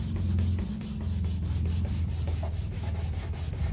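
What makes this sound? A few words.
sanding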